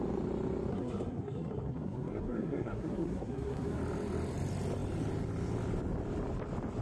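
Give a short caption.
Yamaha motor scooter riding along in traffic: its small engine running steadily under way, with wind noise on the microphone and other motorcycles and cars around.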